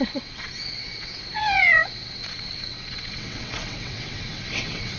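An orange-and-white domestic cat meows once, a short call that falls in pitch, about one and a half seconds in.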